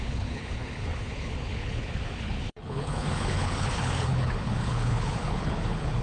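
Street ambience with road traffic: a steady low hum of vehicles running past. The sound drops out for an instant about two and a half seconds in, then resumes.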